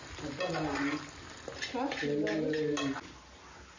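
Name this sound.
frying pan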